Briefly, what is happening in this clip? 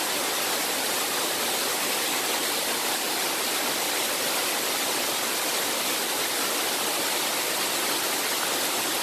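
Water from a small river waterfall pouring over a smooth rock ledge: a steady, unbroken rush of white water.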